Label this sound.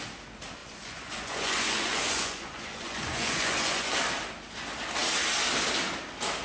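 plastic bag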